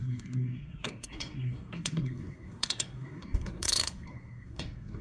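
Irregular metallic clicks and clinks of a wrench working the bolts of a front brake caliper during reassembly, with a louder metallic rattle about four seconds in.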